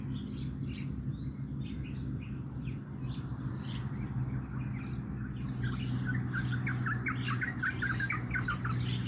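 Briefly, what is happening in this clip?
Crickets or other insects chirping steadily in a high pulsing tone.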